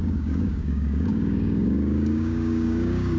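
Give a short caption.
Can-Am ATV engine running under constantly changing throttle, its pitch climbing and falling as it is revved and eased off.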